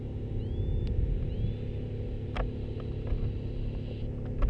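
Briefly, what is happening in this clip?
A steady low motor hum.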